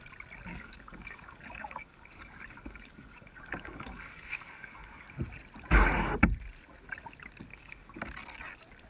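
Kayak paddling on a calm river: water trickling and dripping off the paddle, with small splashes from the strokes. About five and a half seconds in comes one louder splash or knock, lasting about half a second.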